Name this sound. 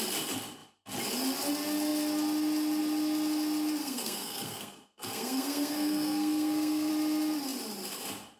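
blender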